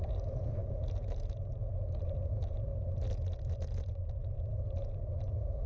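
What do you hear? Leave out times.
Wind rumbling on the microphone of a camera on a moving bicycle, mixed with steady tyre and road noise from the tarmac lane. Short clicks and knocks from bumps in the road are scattered through it.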